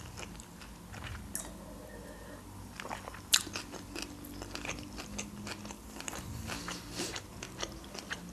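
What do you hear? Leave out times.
Close-miked chewing of a sushi roll coated in red fish roe, with many small wet clicks and crackles throughout.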